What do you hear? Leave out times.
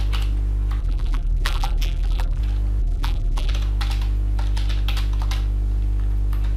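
Typing on a computer keyboard: quick key clicks in uneven runs with short pauses, over a steady low hum.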